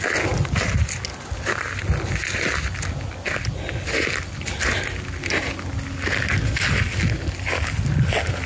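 Footsteps crunching over dry grass and cracked dirt at a walking pace, about one or two steps a second.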